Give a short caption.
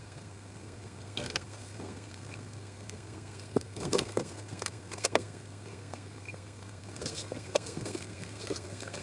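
Plastic seedling trays and leafy cabbage seedlings being handled and lifted: scattered light clicks, knocks and rustles, a few at a time, over a steady low hum.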